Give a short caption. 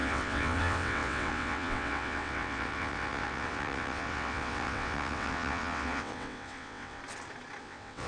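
A few sharp knocks of wooden beehive frames being handled.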